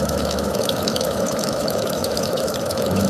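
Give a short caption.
Steady splashing and pattering of falling water, thick with fine drips, with a faint low hum underneath that shifts pitch now and then.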